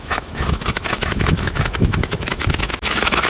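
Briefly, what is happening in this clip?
Hoes chopping into dry, hard-packed earth.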